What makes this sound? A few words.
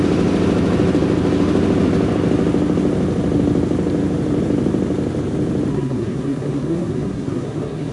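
machine hum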